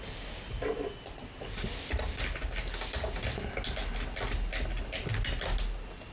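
Typing on a computer keyboard: quiet, irregular keystrokes that stop about five and a half seconds in.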